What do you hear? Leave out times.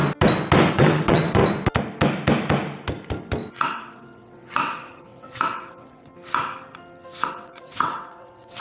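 Kitchen knife chopping cucumber on a wooden cutting board.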